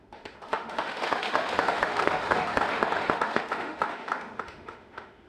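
Audience applauding. The clapping builds within the first second and dies away about five seconds in.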